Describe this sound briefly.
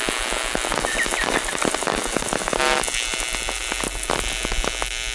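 Dense crackling and clicking noise, like static or rain.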